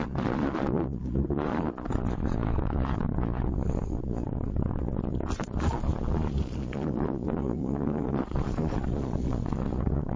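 Loud, steady wind buffeting a handheld phone's microphone from riding a bicycle.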